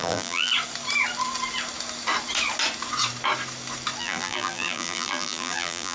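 Chopped aromatics sizzling and crackling as they drop into hot coconut oil in a pot, with sharp clinks of a metal utensil against the pot, the loudest about two and a half seconds in.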